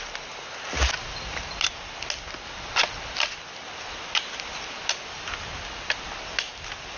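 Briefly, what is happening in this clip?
About eleven sharp, irregular clicks or knocks over a steady hiss.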